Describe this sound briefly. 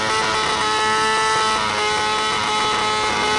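Road-racing sportbike engine held at high revs in a rear-tyre burnout, a steady high-pitched scream.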